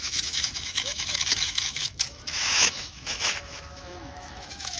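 Blue plastic snow scoop scraping and crunching through granular snow, with a louder scrape about two and a half seconds in.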